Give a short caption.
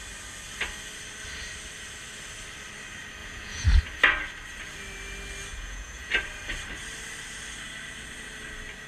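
Rear-mount grapple truck's hydraulic system running steadily with a hiss and a steady whine while the boom and grapple are moved, broken by a string of sharp clanks and knocks.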